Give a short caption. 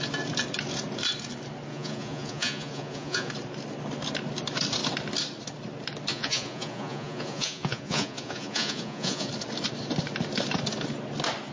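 Irregular metal clicks and clanks from the steel lid of a homemade charcoal gasifier drum being fitted and clamped shut, a few sharper knocks ringing briefly.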